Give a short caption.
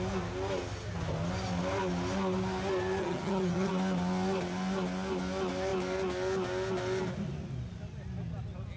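Jeep Wrangler YJ engine held at high revs while the tyres spin in deep mud, the Jeep bogged down.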